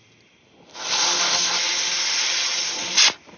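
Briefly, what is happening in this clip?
Oxy-fuel cutting torch cutting thin-wall square steel tubing.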